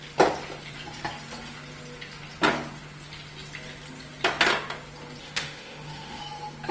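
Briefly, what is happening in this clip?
Potato fries deep-frying in hot oil in an iron kadhai: a steady sizzle, with a spoon clinking now and then against steel vessels.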